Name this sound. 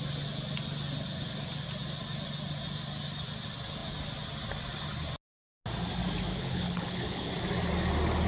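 engine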